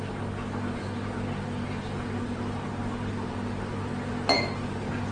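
A steady, low electrical hum, with one sharp glass clink about four and a half seconds in: a liquor bottle knocking against a glass mixing beaker during a pour.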